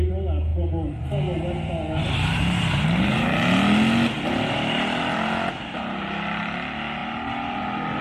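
A drag-racing car's engine accelerating hard down the strip, rising in pitch with a drop about three and a half seconds in, then running at a steady note.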